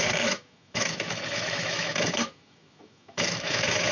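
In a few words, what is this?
sewing machine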